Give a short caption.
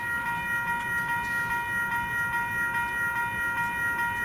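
Grade crossing bell ringing rapidly and steadily, while a diesel locomotive's air horn sounds a chord in long blasts.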